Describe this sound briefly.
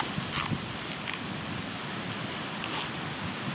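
Wet bark being scraped and pulled off a fallen pine with a large steel knife blade and by hand: a few irregular short scratchy crackles over steady wind noise on the microphone.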